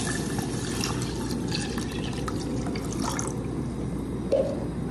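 Water poured from a pitcher into a hot saucepan holding dry-roasted anchovies, a steady splashing pour, with one short sharp knock about four and a half seconds in.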